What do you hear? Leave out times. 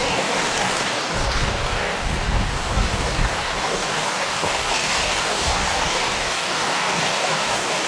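Shallow mountain stream running and babbling over rocks: a steady rush of water.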